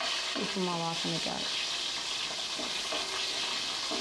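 Food frying and sizzling in oil in a large pot on a gas stove, with the scrape of a metal spatula stirring it. The sizzle is a steady hiss.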